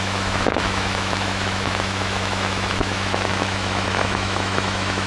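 Soundtrack noise from an old film transfer under the silent title card: a steady low hum and hiss, with a sharp pop at the start, a short crackle about half a second in, and scattered faint ticks.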